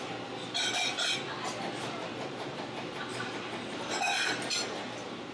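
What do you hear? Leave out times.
Kitchen clatter.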